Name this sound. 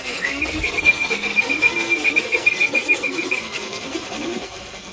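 whistle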